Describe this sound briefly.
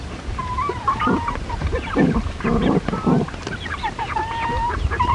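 Domestic ducks quacking, many short calls overlapping and coming irregularly.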